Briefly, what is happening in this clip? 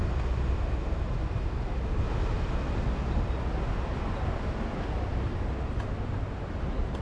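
Street traffic rumble with an electric tram passing.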